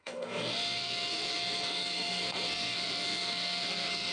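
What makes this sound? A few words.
table saw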